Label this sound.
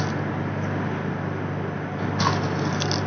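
spatula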